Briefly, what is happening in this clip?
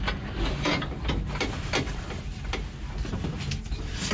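Scattered clicks, knocks and rattles from the driver moving about and handling gear in a drag car's cockpit.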